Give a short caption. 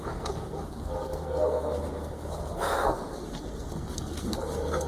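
A group of dogs at play, with scattered short dog sounds and a few brief knocks over a steady background.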